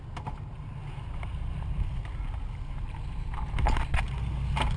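Low, steady rumble aboard a dive boat, with several knocks and clunks from scuba gear being handled against a wrist-mounted camera, the loudest thump near the end.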